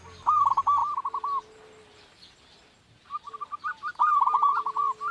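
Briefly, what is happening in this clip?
Zebra dove (perkutut) cooing in repeated bouts of rapid staccato notes, with a short low note between the early bouts.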